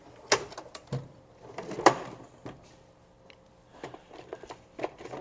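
Steel tool chest drawers being shut and opened, with loose sockets and hand tools clanking inside, then a hand rummaging among pliers and wrenches. A string of sharp knocks, the loudest about two seconds in, then softer rattling near the end.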